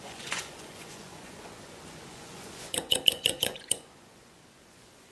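Metal fork beating an egg in a small glass bowl, clinking against the glass in a quick run of about eight strikes lasting about a second.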